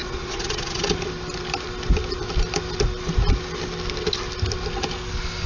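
Small clicks, taps and rustles of hands handling a circuit board and its wiring inside a receiver's metal chassis, with a few louder low knocks in the middle.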